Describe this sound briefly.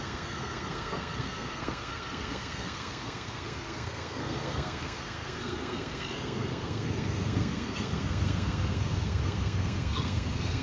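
Road and traffic noise heard from a car driving through city streets: a steady hum of engines and tyres.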